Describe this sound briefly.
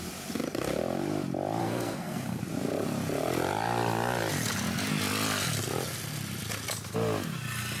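Pit bike engines revving hard and falling back again and again as the bikes go over dirt jumps, with an occasional sharp clatter.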